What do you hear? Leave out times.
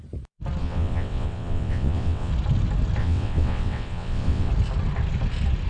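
Wind buffeting the microphone.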